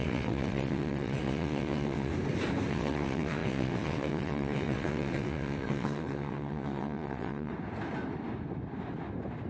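Freight train of open gondola wagons rolling past, the wheels clattering over the rail joints in a steady rumble. The noise grows fainter in the last few seconds as the wagons move away.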